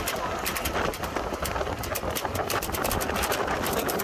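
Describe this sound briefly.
Wind buffeting the microphone, crackling, over a low engine rumble.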